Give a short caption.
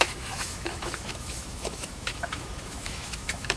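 A cat rummaging inside a paper shopping bag: faint scattered rustles and clicks over a low outdoor rumble, with one sharper click.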